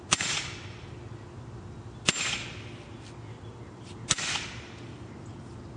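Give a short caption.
Sledgehammer striking a driving cap on a metal fence-post sleeve, driving it into the ground: sharp metallic blows, each with a short ring. A few light taps come first.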